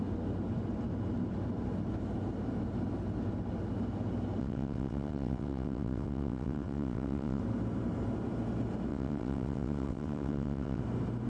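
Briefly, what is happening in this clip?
Steady engine drone and road noise of a vehicle driving along, heard from inside the cabin.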